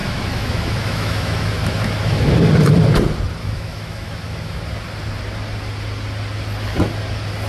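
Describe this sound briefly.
Hyundai Starex van engine running steadily with a low hum.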